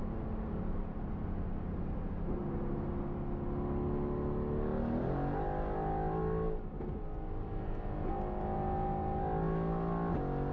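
Mercedes-AMG GT R Pro's twin-turbo V8 with a Frequency Intelligent straight-pipe exhaust, pulling at Autobahn speed. A downshift about four and a half seconds in makes the revs jump. The engine then pulls harder with rising pitch, and an upshift near the end drops the revs again.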